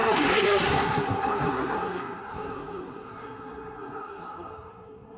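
Ferrari 812 Superfast's 6.5-litre V12 revving hard as the car accelerates. The engine note rises sharply at the start, then holds high while it slowly fades into the distance, drops a little in pitch near the end and cuts off abruptly.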